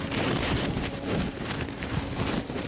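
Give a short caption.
Tussar silk sari rustling in uneven bursts as it is handled and spread out.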